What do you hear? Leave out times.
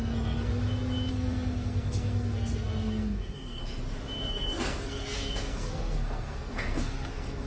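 Engine and interior noise of a double-decker bus heard from a passenger seat as it drives through town.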